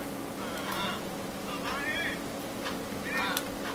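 Film dialogue and soundtrack playing faintly through the small speakers of a Samsung Galaxy Note and a Galaxy S2 at once, the two phones out of step with each other. The voices sit high with little low end, over a steady faint hum.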